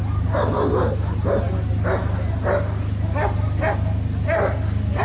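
A dog barking repeatedly, about once or twice a second, over a steady low hum.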